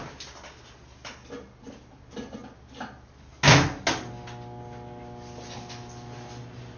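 A microwave oven door shuts with a loud clunk about three and a half seconds in. Right after, the oven starts running with a steady electrical hum. Before that there are a few lighter knocks and clatters of handling.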